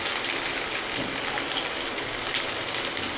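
Freshly added chopped onion frying in hot oil in a kadhai over a mustard-and-cumin tempering: a steady soft sizzle with a few faint crackles.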